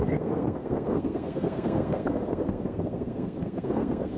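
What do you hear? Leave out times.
Wind buffeting the microphone in gusts, with small waves breaking on a sandy shore underneath.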